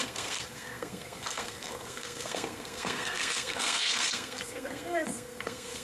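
Gift-wrap paper being torn and crinkled off a present's box in a series of short rips, the loudest about three and a half seconds in.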